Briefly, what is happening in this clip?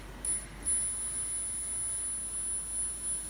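Robart flatbed laser cutting machine running as its head traces cuts.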